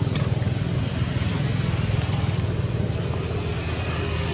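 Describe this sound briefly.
A motor engine running steadily with an even low hum, a few sharp clicks over it.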